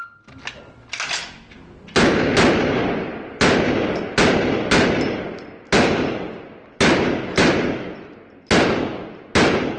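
A shot timer's start beep lasts about half a second. A pistol is then drawn and fired in a rapid IPSC string: a softer report or two, then about ten loud shots at an uneven pace, some in quick pairs. Each shot leaves a long echo off the walls of the bay.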